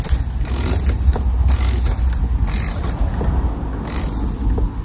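Wrench working the nuts on a pickup truck's brake master cylinder: scattered metallic clicks and scrapes, irregularly spaced, over a steady low rumble.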